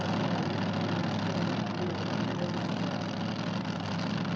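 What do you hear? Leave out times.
Pulling truck engine revving up on launch.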